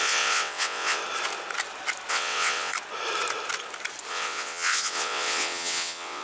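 Knife blade scraping and trimming the dirty base of a freshly picked porcini stem: a run of short, sharp scrapes and clicks, a few each second.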